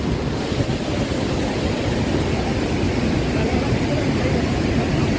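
Steady low rushing noise with no distinct events.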